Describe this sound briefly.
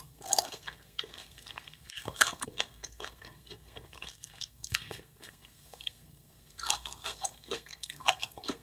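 Close-miked chewing and crunching of a mouthful of watermelon hwachae (watermelon, blueberries, popping boba and ice), in irregular bites with louder crunches now and then.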